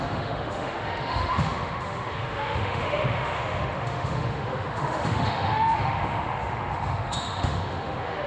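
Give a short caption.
Indoor volleyball play in a gym: sneakers squeak in short, sharp chirps on the court floor over a murmur of players' voices echoing in the hall.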